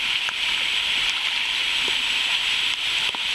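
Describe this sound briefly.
People wading through deep floodwater, their legs sloshing and splashing with each step.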